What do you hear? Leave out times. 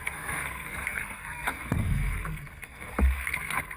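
Single-blade C1 canoe paddling at race pace.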